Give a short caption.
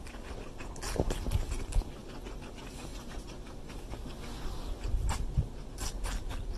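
Guinea pig chewing and biting watermelon: faint, irregular wet crunching clicks.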